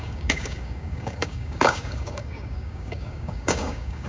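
Skateboards on concrete: one sharp wooden clack of a board striking the ground a little under two seconds in, with fainter knocks about half a second in and near the end, over a low steady rumble.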